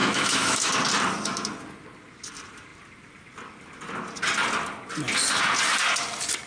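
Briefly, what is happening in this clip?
Steel tape measure run out along a corrugated iron sheet and reeled back in.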